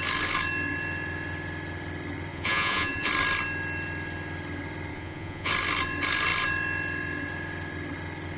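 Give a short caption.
Old telephone bells ringing in several patterns.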